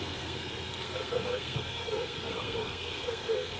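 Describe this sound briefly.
Dapol class 73 model locomotive's small electric motor and gear drive running steadily on a rolling road, a faint even whir. It is drawing about 0.2 A, a lot for the drivetrain, which the owner suspects is down to a weak motor.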